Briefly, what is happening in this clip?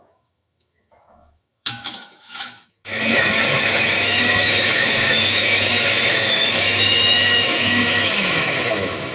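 Scattered splashes and clinks as blanched spinach is lifted out of a bowl of water with a spoon into a blender jar.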